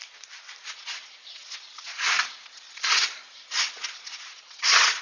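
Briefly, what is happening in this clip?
Gloved hands squeezing and packing a gritty soil mix into a clump, making a series of short rustling scrunches.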